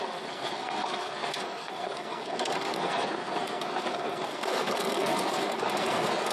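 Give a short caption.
Heavy rain beating on a car's roof and windscreen, heard from inside the car.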